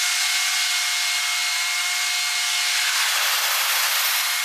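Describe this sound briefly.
Sixfold sped-up night ambience of a railway station and street.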